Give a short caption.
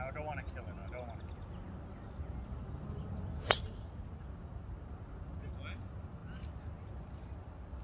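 A golf driver striking the ball off the tee.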